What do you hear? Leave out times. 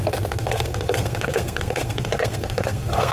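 A McDonald's Chicken McNuggets paperboard carton being handled and opened close to the microphone.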